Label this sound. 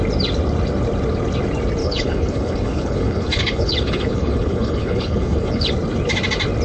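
birds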